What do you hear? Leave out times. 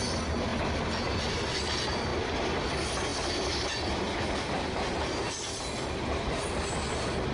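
Diesel locomotive's multi-note air horn sounding long blasts for a grade crossing.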